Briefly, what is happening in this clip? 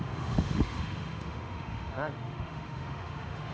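Busy street ambience: motorbike engines running and passing in a steady low hum.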